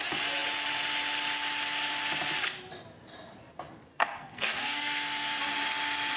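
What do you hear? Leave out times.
Cordless drill-driver backing screws out of an inverter air-conditioner board's housing, running in three short bursts of a steady whine.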